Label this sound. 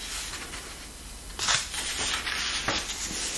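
book pages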